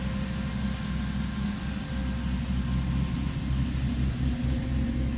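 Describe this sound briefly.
Chevrolet S10's swapped-in 5.3-litre LS V8 running at a steady idle, a loud low exhaust rumble.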